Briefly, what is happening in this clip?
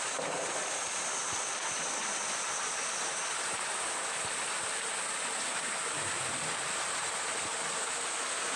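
Steady rush of running water in a polar bear's pool, with a few brief splashes as the wet bear climbs onto the ledge and back into the water.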